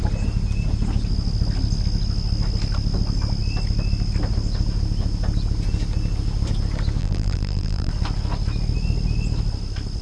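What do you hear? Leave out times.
Engine idling with a steady low rumble, while insects buzz in a thin high drone and birds chirp now and then.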